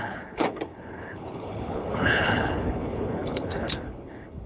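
Small metallic clicks of a fishing hook and line being handled while working the hook out of a wobbegong shark: a couple about half a second in and a quick cluster of three near four seconds. A long rushing noise swells through the middle.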